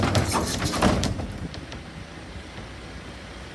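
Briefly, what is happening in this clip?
A rear-loader garbage truck's hydraulic bin lifter tips wheelie bins into the hopper, and the contents clatter and crash in, in three bursts, over the steady hum of the truck's engine and hydraulics.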